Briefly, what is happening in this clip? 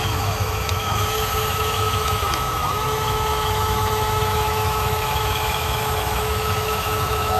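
Small electric motors of a remote-control toy excavator whining as it drives on its tracks and swings its arm. The whine starts and stops several times, sagging in pitch each time a movement ends.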